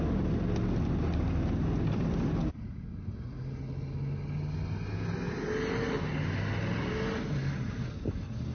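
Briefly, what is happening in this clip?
A 1998 Chevy Silverado dually's 6.5-litre diesel V8 revving up and down as the heavy truck is slid around on snow, heard loud from inside the cab.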